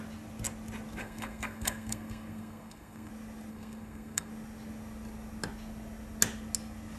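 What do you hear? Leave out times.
Small, irregular clicks and taps of metal tweezers and fingers handling parts inside an iPhone 6, against its metal housing, board shields and connectors.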